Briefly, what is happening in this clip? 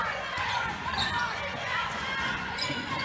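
Basketball game sounds in a gym: a ball bouncing on the hardwood floor, sneakers squeaking as players cut and run, and voices calling out on the court.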